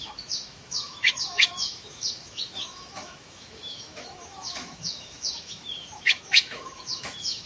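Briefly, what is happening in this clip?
Young streak-eared bulbul calling.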